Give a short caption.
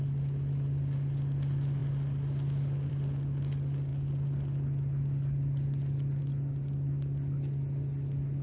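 A freshly match-lit tinder bundle of dry grass and leaves smouldering, with faint scattered crackles and ticks, over a steady low hum.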